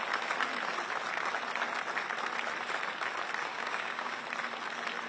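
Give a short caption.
Audience applauding.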